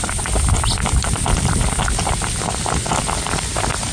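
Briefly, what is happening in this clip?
Wood cooking fire crackling under a wok of fish and chili broth that is bubbling on the boil.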